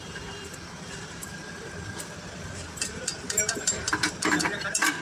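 Steel hand tools clicking and clanking against the truck's lift-axle hub and brake parts. A quick, irregular run of sharp metallic clicks starts about three seconds in.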